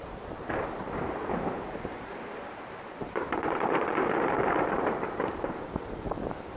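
Distant aerial firework shells bursting. A few scattered bangs and crackles are followed, about three seconds in, by a rapid volley of cracks with rumbling that lasts about two seconds, and then by more scattered crackling.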